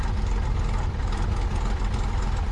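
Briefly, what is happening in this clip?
Cessna 172's piston engine and propeller running at low, taxi power.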